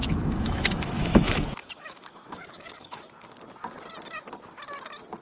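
A loud low rumbling noise that cuts off suddenly about two seconds in, then faint metallic clicks and scrapes of a socket wrench being fitted to the wheel's lug nuts.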